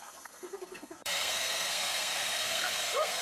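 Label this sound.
dog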